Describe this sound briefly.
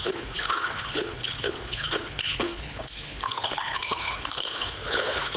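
Ice being bitten off and crunched between the teeth.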